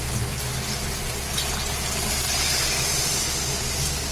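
Water poured from a steel vessel into a kadai of thick mutton curry masala, a steady splashing trickle that grows fuller about two and a half seconds in, over a steady low hum.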